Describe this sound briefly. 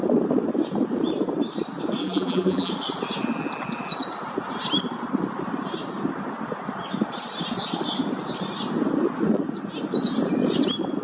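Small songbirds chirping in several bursts of quick high notes, over a steady low rumble of background noise.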